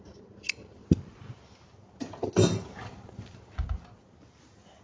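Small scissors snip once at the start, clipping into the curved neckline seam allowance. Then come cloth rustling and a few soft knocks as the fabric is handled on the work table, with the loudest rustle about two and a half seconds in.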